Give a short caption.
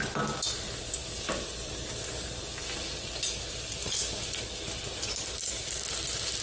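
Egg-battered chiles rellenos shallow-frying in oil in a stainless steel skillet: a light crackle with a few spatula clicks against the pan.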